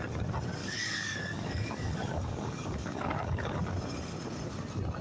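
Motorcycle riding along, its engine a steady low rumble mixed with wind buffeting the phone microphone. A short high-pitched tone sounds about half a second in.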